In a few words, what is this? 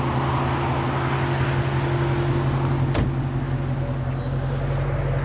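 car door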